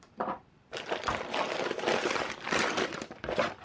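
Crinkly wrapping around a package rustling and crackling as it is lifted out of a cardboard box and handled, starting about a second in.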